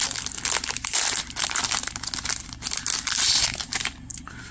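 Clear polypropylene plastic bag crinkling as a phone is slid out of it. The crackles come irregularly, with louder bursts about a second in and around three and a half seconds.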